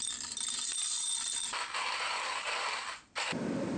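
Whole coffee beans clinking and crunching in a hand burr grinder, a dense run of small hard clicks that turns rougher about two seconds in. The sound stops suddenly near the end and is followed by a steady rush of water poured from a gooseneck kettle onto grounds in a pour-over dripper.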